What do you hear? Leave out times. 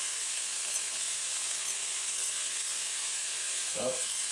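Onions and carrots with browned beef sizzling steadily in hot oil in a stainless steel pot.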